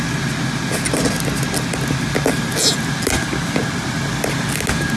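A hand working a lump of sticky acrylic mounting tape against a wall panel gives a few sharp clicks and taps, the loudest about three seconds in. A steady low hum runs underneath.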